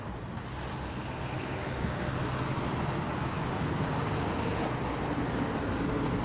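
Passing road traffic, growing gradually louder as a truck's engine draws near, with a low steady engine hum under the noise.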